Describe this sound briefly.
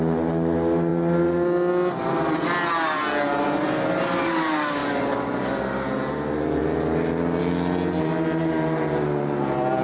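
Engines of several small racing motorcycles revving up and dropping back as they accelerate and brake around corners, their pitches overlapping.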